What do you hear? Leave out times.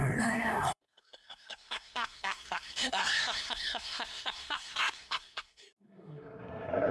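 Male lions roaring.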